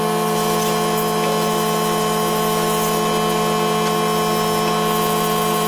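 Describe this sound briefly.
A steady, even hum holding several fixed pitches, unchanging throughout.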